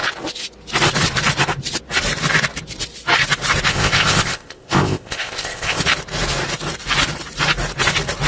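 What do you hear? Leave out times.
Strands of small neodymium magnet balls clicking and clattering as they snap onto a pyramid of more magnet balls: rapid, dense metallic ticking in bursts with a few short breaks.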